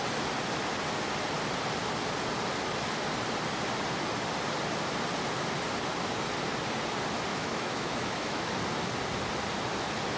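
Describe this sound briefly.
Steady rain falling on a wet concrete yard: an even, unbroken hiss with no single drops or other events standing out.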